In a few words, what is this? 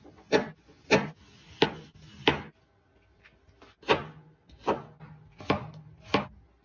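knife chopping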